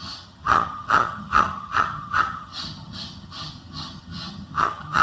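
A woman breathing in short, rhythmic pulses, about two a second, for the Pilates hundred: five sharp outward puffs, then a fainter set of in-breaths, then the puffs start again near the end.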